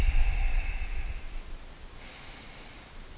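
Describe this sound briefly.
A woman breathing slowly and deeply.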